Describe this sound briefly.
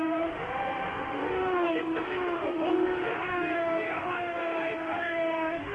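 1976 Formula 1 cars' engines at high revs as several cars pass one after another on the race track. The engine note holds steady and slides up and down in pitch as each car goes by.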